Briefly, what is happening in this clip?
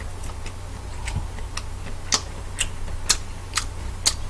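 A mouthful of prawn being chewed close to the microphone.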